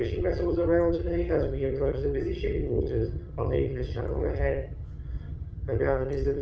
Western Approaches, North Atlantic Ocean. - Announcement
Recorded while walking around the art gallery on the Queen Mary 2 on the final full day of an Atlantic crossing from New York. In the morning we will be ashore at 7am in Southampton.
MixPre 3 with 2 x Beyer Lavaliers